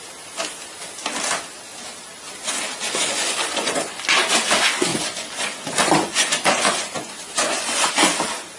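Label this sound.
cardboard box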